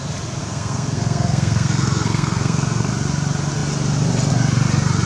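A motor vehicle engine running steadily, a low hum that grows louder about half a second in and then holds.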